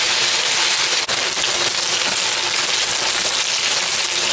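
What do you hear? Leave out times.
Pork chunks bubbling in their own juices in a frying pan.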